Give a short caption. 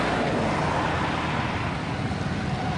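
Road traffic.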